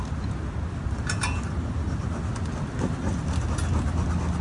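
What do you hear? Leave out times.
A cardboard box being handled, with a few sharp clicks and rustles, over a steady low outdoor rumble.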